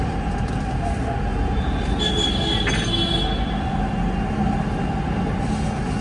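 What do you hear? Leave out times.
Steady low rumble of engine and road-traffic noise heard from inside a stationary car.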